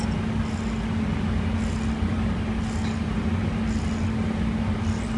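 Kitten purring faintly while kneading and pulling at a plush blanket, with soft scratches of claws in the fabric about once a second.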